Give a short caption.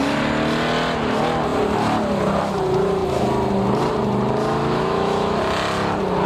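Pickup truck's engine revving up and down hard through an autocross course, with tyres squealing in the turns.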